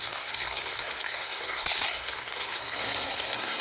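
Tomato and octopus sauce sizzling in a pan, a steady fine crackle, with two sharp clicks about two seconds in.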